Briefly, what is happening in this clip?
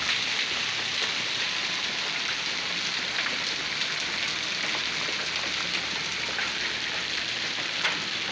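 Heavy rain mixed with hail pouring down: a dense, steady hiss peppered with many sharp ticks of hailstones striking the ground and nearby surfaces.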